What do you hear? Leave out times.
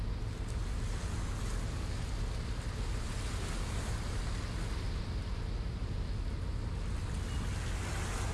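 Steady low rumble of a small boat under way, its engine running with water rushing along its hull and wind noise on the microphone; now and then a brief splash of spray.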